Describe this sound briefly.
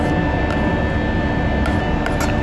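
A metal spoon clinking and scraping against a stainless steel pot while mixing rice, tuna and egg, about eight sharp clicks at irregular intervals. Underneath runs the ship's steady machinery hum.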